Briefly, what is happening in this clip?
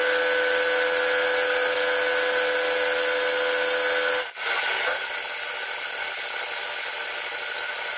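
CNC lathe running a roughing cycle on a metal bar: a steady whine of spindle and cutting tool.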